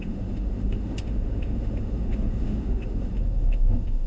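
A car's turn-signal indicator ticking steadily, about two and a half ticks a second, for a left turn, over the low rumble of the engine and tyres inside the cabin. A sharper click about a second in.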